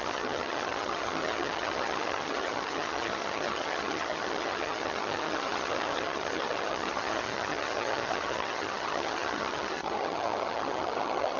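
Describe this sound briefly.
Steady rushing of a flowing stream over rocks, with low rumbles that come and go.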